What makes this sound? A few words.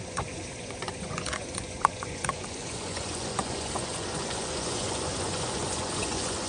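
spoon, frying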